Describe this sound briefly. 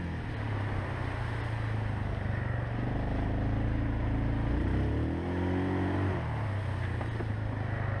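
Honda CRF230F dirt bike's single-cylinder four-stroke engine under way on a trail, revving up and easing off over and over.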